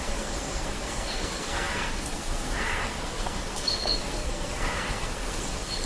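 Bird calls on a video's soundtrack, a few short calls a second or two apart over a steady hiss, played back through room speakers.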